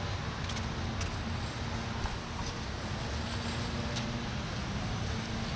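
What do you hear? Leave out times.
Road traffic on a beachfront street: a couple of cars swell past and fade over a steady low rumble.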